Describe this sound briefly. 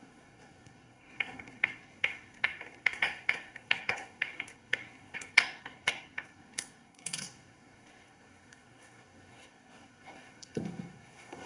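Hand screwdriver driving screws into plywood to fasten a motor mount, with two long runs of rapid metallic clicking.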